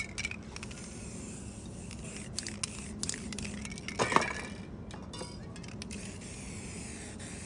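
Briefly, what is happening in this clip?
Aerosol spray-paint cans hissing as paint is sprayed over a canvas.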